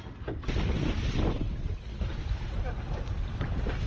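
Wind buffeting the microphone, getting louder about a second in, over water sloshing around a dinghy alongside a boat's hull.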